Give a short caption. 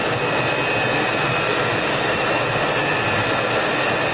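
Jet engine running steadily: an even rush of noise with a constant high-pitched whine.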